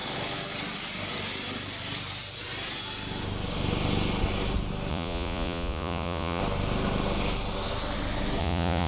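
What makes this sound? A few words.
aircraft engine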